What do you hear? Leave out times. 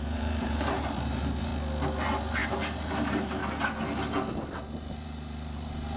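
Kubota diesel engine of a 2004 Bobcat 463 skid steer running steadily as the machine drives and maneuvers.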